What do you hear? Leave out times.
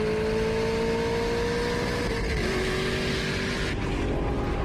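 Supercharged V8 sports cars at full throttle in a highway roll race: long engine pulls that climb steadily in pitch through each gear.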